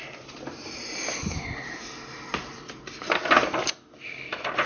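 Paper rustling and soft handling noises as a coloring book's page is turned, with a few short scrapes and taps.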